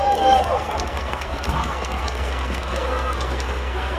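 Shouted calls and voices echoing in a large arena, two or three calls sliding down in pitch near the start and another around three seconds in, over a steady low hum.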